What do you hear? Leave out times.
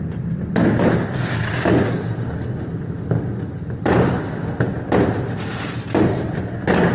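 New Year fireworks going off.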